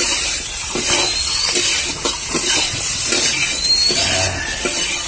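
A metal spatula stirring and scraping dry fish and green banana in an iron kadai over a wood fire. A steady sizzle runs under a few sharp knocks of the spatula against the pan.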